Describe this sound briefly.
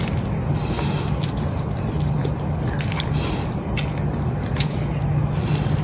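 Two metal forks flaking soft baked salmon: faint soft squishing of the flesh pulling apart and light ticks of the fork tines.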